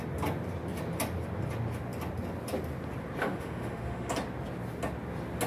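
Light, sharp clicks and taps, about seven at uneven gaps, from hands working on a wall-mounted air-conditioner unit, over a steady low hum.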